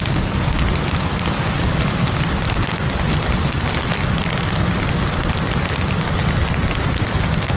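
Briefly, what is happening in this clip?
Steady rain beating on a DIY kei-truck camper, a dense patter of drops over a constant hiss, with strong wind.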